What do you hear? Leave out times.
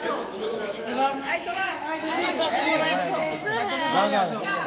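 Chatter in a large hall: many people talking over one another.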